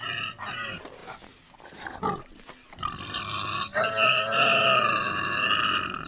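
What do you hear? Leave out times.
Cattle mooing.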